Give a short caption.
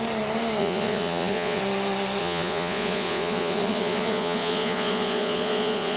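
Diesel pickup pulling a sled at full throttle.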